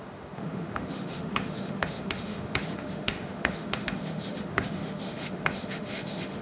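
Chalk writing on a chalkboard: a run of sharp taps and short scratches as letters are written, starting about half a second in.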